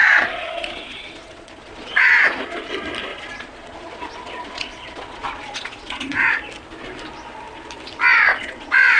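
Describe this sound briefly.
House crows cawing.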